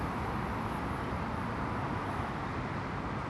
Contención Island Day 24 outer southwest - Walking to the sounds of Contención Island Day 24 Thursday January 28th
The Drive Moor Crescent High Street Grandstand Road
Joggers stepping off into the road
to avoid passing close
Very wet underfoot
A mixed flock of gulls
a low flying flock of geese
presumably Canadas
A flock of redwing
in roadside trees as I return
England, United Kingdom, January 2021